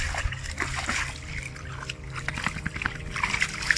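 Water splashing and sloshing as a dog wades and noses about in a muddy puddle, in short irregular splashes.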